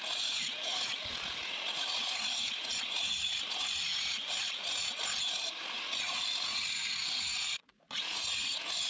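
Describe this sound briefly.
Right-angle grinder with a diamond disc cutting into a brick and stone wall, a steady high whine over gritty grinding, to cut a chase for water pipes.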